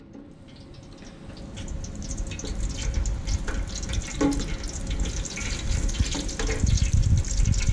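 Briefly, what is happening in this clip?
Battered carp pieces deep-frying in oil at 375°F in an electric deep fryer.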